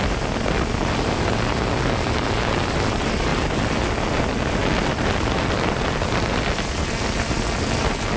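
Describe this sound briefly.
Multirotor drone's electric motors and propellers heard through its onboard camera's microphone: a loud, steady whir with a faint low hum, mixed with wind buffeting the microphone.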